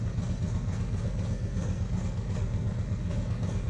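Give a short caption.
1994 Harley-Davidson Road King's 80-cubic-inch Evolution V-twin running through a 2-into-1 exhaust, worked on light throttle.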